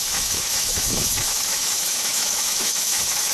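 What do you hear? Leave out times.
Heavy thunderstorm downpour.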